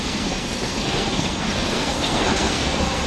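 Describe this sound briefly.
Loaded container wagons of a freight train rolling past over a concrete railway bridge: a loud, steady rumble of steel wheels on the rails.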